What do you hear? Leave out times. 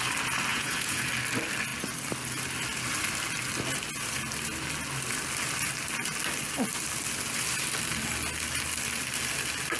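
Beaten egg sizzling steadily in hot oil in a frying pan while it is scrambled, with occasional light scrapes and taps of a spatula against the pan.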